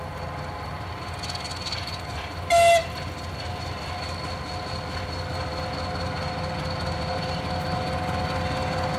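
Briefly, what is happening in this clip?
TGM6A diesel-hydraulic shunting locomotive hauling a freight train, running steadily and growing louder as it approaches and passes.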